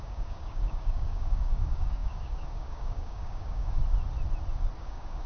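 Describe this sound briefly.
Wetland ambience: a gusty low rumble of wind on the microphone under a soft murmur of distant waterfowl.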